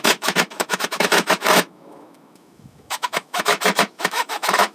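A cordless drill/driver driving screws into wooden corner brace pieces: two runs of under two seconds each, made of quick, sharp pulses, with a short pause between them.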